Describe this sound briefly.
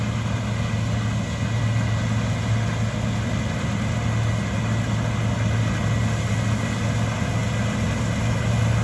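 A tractor engine grows louder as it approaches, with scattered knocks and rattles.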